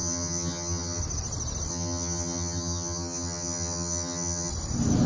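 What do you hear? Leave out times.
Crickets chirring faintly and steadily in a high, rapidly pulsing trill.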